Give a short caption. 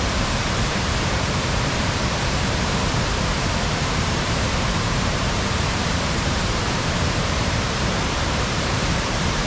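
Waterfall (Cascada de la Cueva) in full flow, white water falling over a rock ledge into a pool, heard close as a steady, dense rush of water that never changes.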